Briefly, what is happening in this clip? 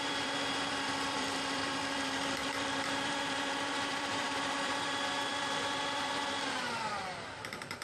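Electric hand mixer running at one steady speed, its motor giving a steady whine as the twin wire beaters whip partly frozen ice cream mixture in a glass dish.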